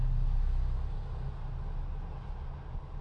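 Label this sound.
vehicle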